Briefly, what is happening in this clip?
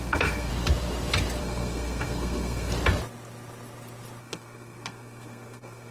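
Wooden cooking chopsticks clicking and tapping against a stainless steel tray while cooked sea bream is picked off the bones.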